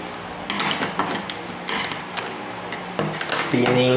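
Plastic toy wrappers crinkling, with sharp clicks of small plastic parts and scissors, as Happy Meal toys are unwrapped. A child's voice is heard briefly about three seconds in.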